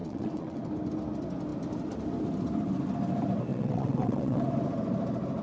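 Motorcycle engine of a tricycle (motorcycle with sidecar) running steadily while riding, its pitch rising a little about three and a half seconds in.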